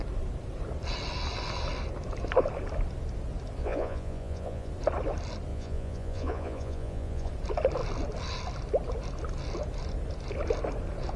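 Small slaps and splashes of shallow water around a skiff every second or two, over a steady low rumble of wind on the microphone.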